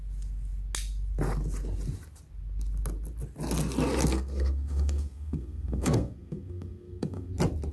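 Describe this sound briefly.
A cardboard shipping box being cut and torn open: a utility knife slices through the packing tape and cardboard, with stretches of tearing and scraping and scattered sharp knocks as the box is handled.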